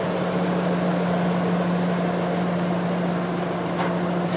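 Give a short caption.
ST44 (M62) diesel locomotive's two-stroke V12 engine running steadily, a continuous low drone, with a few sharp clicks along the way.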